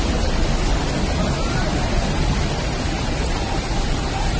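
Heavy rain pouring down on a hail-covered street, a steady even hiss.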